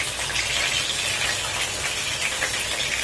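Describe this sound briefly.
Pieces of dried seer fish (vanjaram karuvadu) frying in hot oil.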